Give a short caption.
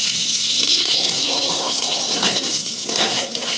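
Hot milky chai being scooped up with a ladle and poured back into the pot: a steady stream of splashing liquid.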